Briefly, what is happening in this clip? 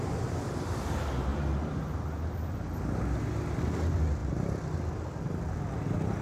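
Dirt bike engine running with a steady low note as it rides through traffic, with the surrounding traffic noise.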